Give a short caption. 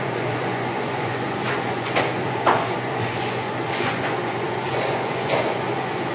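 A steady mechanical hum like a fan running throughout.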